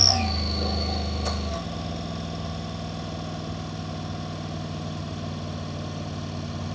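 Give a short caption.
Honda NC750X motorcycle's parallel-twin engine running during a ride.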